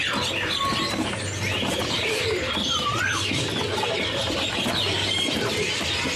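A crowd of caged songbirds chirping and whistling at once, many short overlapping calls with one warbling whistle about two and a half seconds in.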